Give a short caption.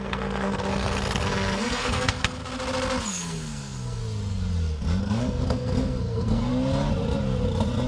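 Car engines revving at a drag-strip start line.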